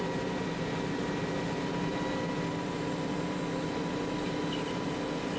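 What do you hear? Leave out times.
Detroit Diesel Series 50 engine and Allison VR-731 automatic transmission of a 1994 TMC RTS transit bus, heard from inside the cabin, running steadily, with a steady high whine over the low drone. The transmission's lock-up is not engaging.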